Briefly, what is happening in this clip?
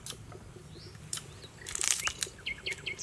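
Wild birds chirping and calling, with several short rapid trills, and a few sharp knocks and clicks in between.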